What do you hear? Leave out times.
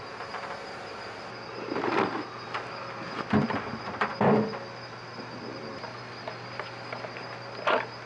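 A steady high-pitched insect chorus, such as crickets, with scattered clicks and knocks from equipment being handled on a beehive.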